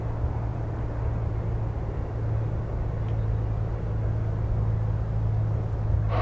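Cessna 182R Skylane II's six-cylinder piston engine and propeller running steadily with a deep, even drone as the aircraft rolls along the runway. About six seconds in, higher steady tones join the drone.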